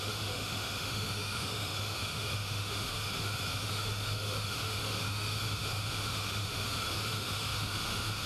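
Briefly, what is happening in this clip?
Steady road noise of a car driving at speed: tyre rumble on asphalt over a constant low hum, unchanging throughout.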